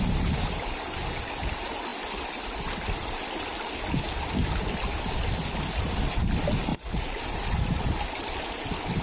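Shallow mountain stream running over stones, with an even rushing hiss and irregular low rumbles.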